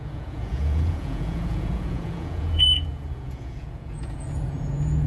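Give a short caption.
Bus engine running with a steady low rumble that swells and eases, heard in the cab.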